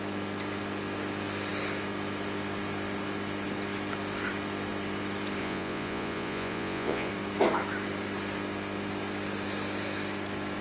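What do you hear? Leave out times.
Steady low electrical hum.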